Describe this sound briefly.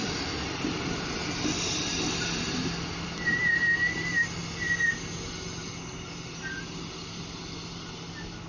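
Caledonian Sleeper Mark 5 coaches rolling slowly past on the rails.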